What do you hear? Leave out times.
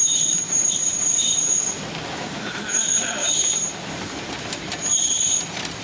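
Narrow-gauge passenger cars rolling behind a Shay steam locomotive, steel wheels rumbling on the rails.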